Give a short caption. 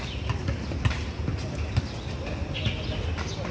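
Quick, irregular footfalls of several people doing running drills on a rubber running track.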